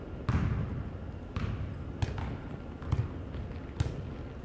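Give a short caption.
A volleyball struck on forearms and hands as two players pass it back and forth.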